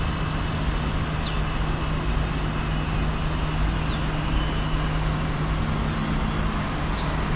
Soundscapes > Urban
Park outside with a train nearing the station
The general ambiance of the park right outside my house as a train is arriving at the nearby station. Recorded with the integrated microphones on a Zoom H5, stereo settings.
ambiance, city, field-recording, h5, park